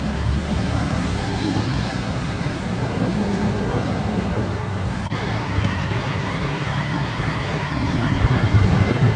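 Steady road traffic rumble of vehicle engines and tyres, growing louder near the end as a vehicle passes.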